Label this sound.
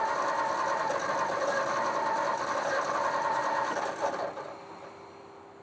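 car starter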